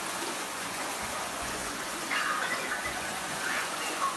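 Floodwater rushing along a flooded street: a steady noise of fast-flowing water.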